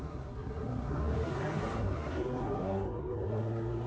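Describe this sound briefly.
Porsche Cayenne Turbo GT's 4.0-litre twin-turbo V8 accelerating hard. Its pitch climbs in long pulls and drops back several times as it shifts up.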